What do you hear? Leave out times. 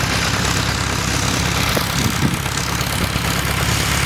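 Case Model C tractor's four-cylinder engine running steadily under load as it pulls a plough.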